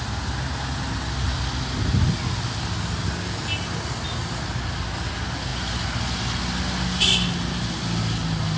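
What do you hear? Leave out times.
Low steady hum of vehicle engines running nearby under the murmur of a crowd.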